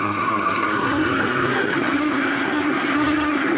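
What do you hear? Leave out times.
Stand mixer running steadily, its dough hook turning through dry flour in a steel bowl.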